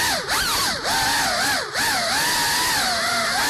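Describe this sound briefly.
GEPRC CineLog 35 cinewhoop's brushless motors and ducted props, heard close through the onboard camera's microphone: a loud buzzing whine that rises and falls in pitch with the throttle as the quad flies.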